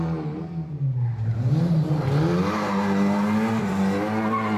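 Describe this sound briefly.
Lada 2107 rally car's engine revving hard, rising through the gears and dropping off again and again through the bends over several passes, with tyres skidding on the asphalt.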